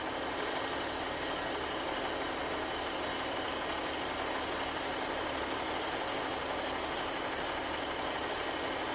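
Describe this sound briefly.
Class 150 Sprinter diesel multiple unit standing with its underfloor diesel engines idling: a steady, unchanging engine noise with a wash of hiss over it.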